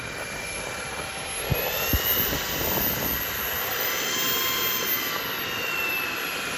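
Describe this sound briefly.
Radio-controlled scale turboprop trainer model rolling out after landing and taxiing in, its motor and propeller whining steadily.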